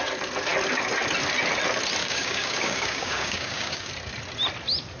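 Cicadas buzzing in a dense, rapidly pulsing drone that slowly fades, with a few short high chirps near the end.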